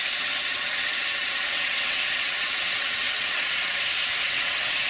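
Rolls-Royce Avon turbojets of English Electric Lightning jet fighters running on the ground during start-up: a loud, steady hiss with a faint steady whine underneath.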